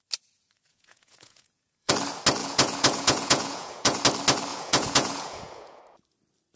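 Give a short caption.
Beretta 92FS 9mm pistol: a few sharp metallic clicks as it is handled and readied.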